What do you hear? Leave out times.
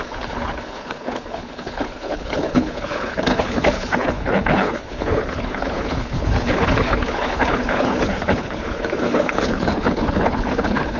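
Mountain bike riding down a rocky trail: wind buffeting the microphone, tyres rolling over rock, and the bike rattling and knocking over bumps.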